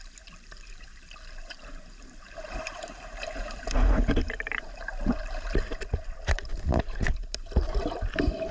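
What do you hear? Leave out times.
Water gurgling and sloshing around a camera held underwater, with many small knocks and a steady hum under it for much of the time.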